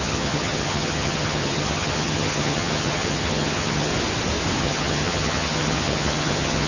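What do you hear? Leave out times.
Steady rushing cabin noise inside an E-3 Sentry in flight, an even hiss of airflow and engines.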